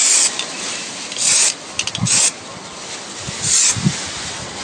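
Aerosol can of grey acrylic spray primer hissing in four short bursts, each about a third of a second long, laying on light dusting coats.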